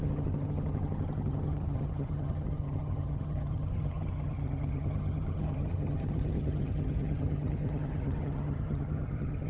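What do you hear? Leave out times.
Harley-Davidson Road Glide's 103-cubic-inch fuel-injected V-twin idling steadily.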